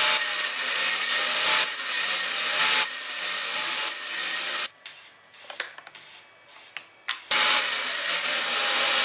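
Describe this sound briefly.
Table saw running and cutting small wooden pieces from a pine strip pushed through on a crosscut sled. The motor's pitch dips briefly with each cut and recovers, several times over.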